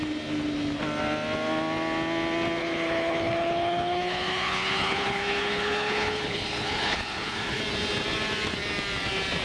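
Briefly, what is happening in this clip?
Yamaha R6 inline-four sport-bike engine at racing revs, pitch climbing under throttle and dropping sharply at each gear change several times, over steady wind rush.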